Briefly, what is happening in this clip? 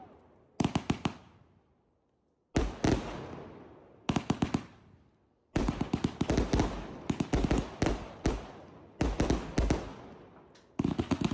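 Multi-shot aerial firework firing.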